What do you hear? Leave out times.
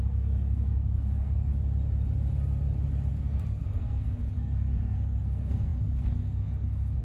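A moving bus's engine and road noise heard from inside: a steady low rumble.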